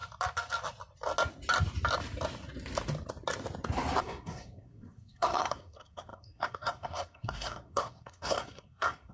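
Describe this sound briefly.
Cats licking and eating yogurt from a small cup: quick, irregular wet licking and smacking clicks.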